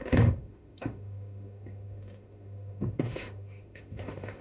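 Short scraping and knocking sounds of kitchenware being handled, four in all, the loudest at the start, over a low steady hum that comes in about a second in.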